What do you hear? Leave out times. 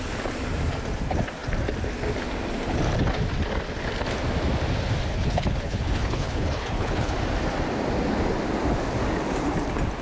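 Wind rushing over an action camera's microphone on a fast mountain-bike descent, with mountain-bike tyres rolling over a dirt trail and small knocks and rattles from the bike.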